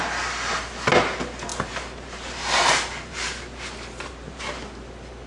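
Parchment paper rustling and sliding as a sheet of rolled-out cookie dough on it is laid into a rimmed metal baking sheet, with a single light knock a little over half a second in.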